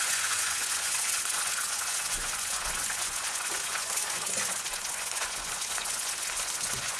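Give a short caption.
Egg frying in hot oil in a nonstick pan: a steady sizzle with fine crackling.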